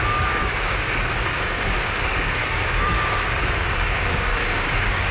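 Heavy rain falling on a car's roof and windshield, heard from inside the cabin over the steady low rumble of the car's engine and tyres. Two faint short squeaks come through, about a fifth of a second and three seconds in.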